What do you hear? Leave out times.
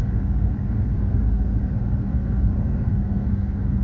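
Steady low drone of a container ship's engine and machinery under way, with a constant hum running through it.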